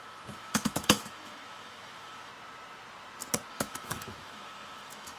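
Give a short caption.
Computer keyboard keystrokes: scattered single key clicks and short runs of typing.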